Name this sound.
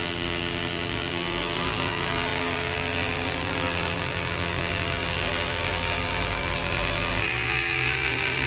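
motorcycle engine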